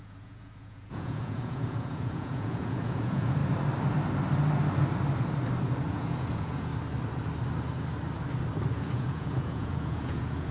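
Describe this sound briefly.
First-generation Toyota Tundra pickup driving past on a dirt track, engine running with tyre noise.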